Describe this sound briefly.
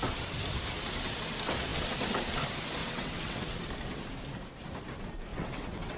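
Narrow-gauge steam train.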